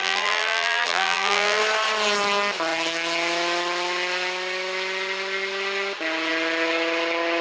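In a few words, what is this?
rally car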